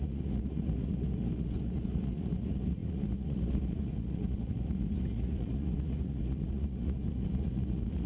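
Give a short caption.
Steady low cabin roar of a Boeing 737-200's JT8D turbofan engines and rushing airflow on final approach, heard from inside the cabin.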